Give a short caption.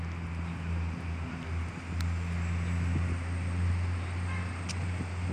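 An engine idling with a steady low hum, over a haze of outdoor traffic noise.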